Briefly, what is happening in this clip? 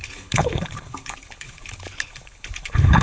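Scuba diver breathing through a regulator underwater.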